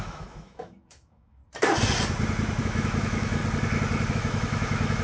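John Deere LX178 riding mower's engine is switched off and winds down to silence, then is restarted about one and a half seconds in, catching at once and running steadily on its new replacement carburetor.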